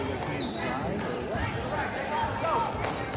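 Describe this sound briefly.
Basketball game sounds in a gym: a basketball bouncing on the hardwood floor in repeated thumps, with players' and spectators' voices throughout and short squeaks.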